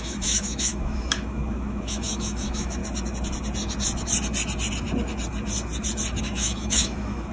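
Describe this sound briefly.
Watercolor brush stroking wet blue paint across paper, faint, in runs of short strokes with brief pauses between them.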